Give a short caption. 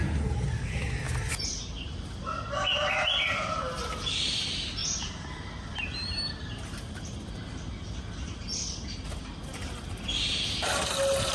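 Oriental magpie-robins bathing in a water dish.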